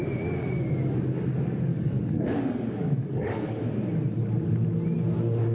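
Endurance racing motorcycles ridden slowly past, their engines revving up and down with throttle blips around the middle, then settling to a steady low running.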